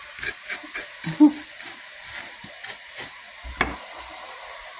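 Food sizzling steadily in a frying pan, with a metal spatula clicking and scraping against the pan in a quick irregular run over the first three seconds, then one sharper knock a little before four seconds.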